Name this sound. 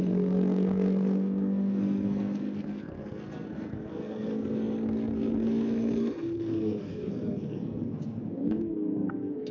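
car engine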